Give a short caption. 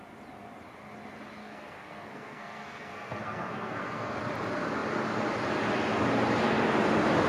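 Izuhakone Railway Sunzu Line electric train running past the level crossing.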